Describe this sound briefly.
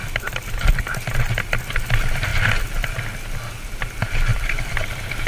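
Trek Fuel EX 8 full-suspension mountain bike ridden fast down a dirt trail, its tyres rolling over earth and stones with constant rattling and clattering from the bike over the bumps, and wind rumbling on the microphone.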